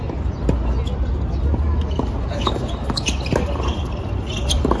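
Tennis ball impacts, bounces on the court and racket strikes: several sharp knocks at uneven spacing, the loudest about three and a half seconds in, over a steady low rumble.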